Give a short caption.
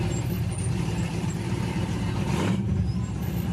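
Car engine running steadily, with a strong low hum.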